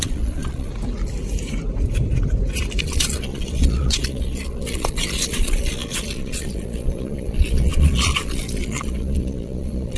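Crunching and scraping of coral rubble and shell fragments as a gloved hand picks through them and lifts out a broken shell, in scattered short clicks over a steady low rumble.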